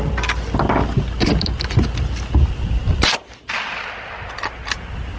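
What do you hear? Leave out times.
Short metallic clicks and knocks of a gun being handled.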